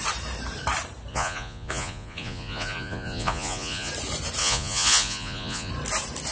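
A spoon scraping and clicking against a plate in short, irregular strokes as the last food is gathered, with close-up chewing and mouth sounds.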